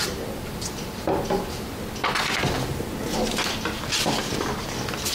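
Scissors snipping through a sheet of paper, with the paper rustling and crinkling as it is handled and the cut-off strip pulled away. About six short, crisp bursts, the loudest about two and a half seconds in.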